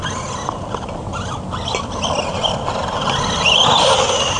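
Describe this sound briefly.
Arrma Big Rock v3 RC monster truck running over dirt, its electric motor whining up and down in pitch as it accelerates and backs off, with tyres scrabbling on the dirt. Several sharp knocks from landings and hits come through.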